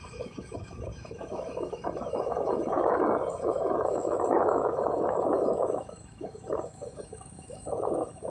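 Wind buffeting the microphone of a moving motorcycle, a rough, gusting rumble that eases for a moment about two-thirds of the way through.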